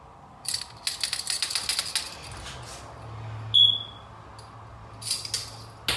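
Kitchen utensil clicking and tapping quickly against a bowl for about a second and a half, then one loud, short ringing clink past the middle and a few more taps near the end.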